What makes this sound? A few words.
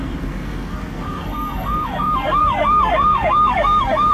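police siren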